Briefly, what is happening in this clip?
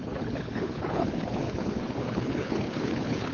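River boat's engine running steadily, with wind gusting on the microphone.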